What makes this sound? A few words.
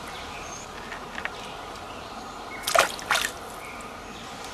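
water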